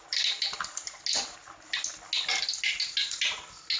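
Shrimp fritter deep-frying in hot oil in an aluminium wok: sizzling and crackling that comes in uneven bursts.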